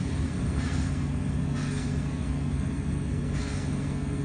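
Steady low mechanical hum of an oxygen-fed ozone generator running as ozone is fed into a column of blue ink water, with brief faint hisses about one, two and nearly four seconds in.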